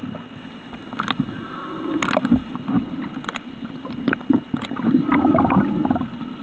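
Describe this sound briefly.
Underwater sound picked up by a camera below the surface among swimming snorkelers: a steady muffled wash of water with scattered sharp clicks and knocks, over a faint steady high tone.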